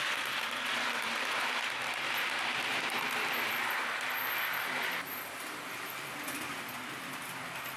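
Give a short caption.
00 gauge model trains running on the layout's track: a steady rattling of small wheels over the rails.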